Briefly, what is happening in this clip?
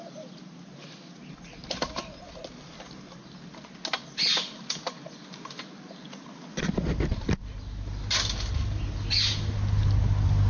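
A dog eating dry kibble and cucumber slices from a stainless-steel bowl.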